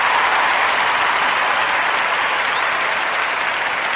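Applause, slowly fading away.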